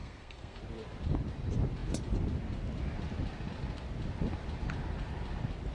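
Wind rumbling and buffeting on the microphone, with a few faint clicks.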